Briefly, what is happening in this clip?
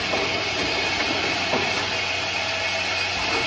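Automatic lighter-fluid filling and capping line running: a steady mechanical clatter and hiss with a few light clicks.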